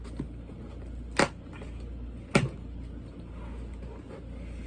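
Cardboard shipping box being opened by hand, its flaps rustling as they are pulled apart, with two sharp snaps about a second apart.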